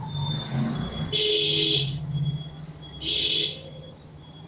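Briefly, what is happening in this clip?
Two honks of a vehicle horn.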